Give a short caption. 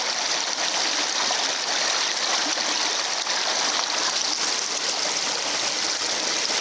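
Small, shallow forest stream flowing over stones: a steady, even rush of water.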